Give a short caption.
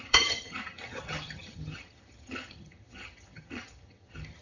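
Close-up chewing and crunching of maple cinnamon Frosted Flakes in milk, with a metal spoon clinking and scraping against a ceramic bowl.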